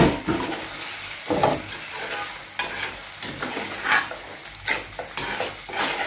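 A metal spoon stirring chunks of cooked beef into thick masala gravy in a clay chatti, scraping the pot in uneven strokes about once a second, over a faint sizzle from the hot pot.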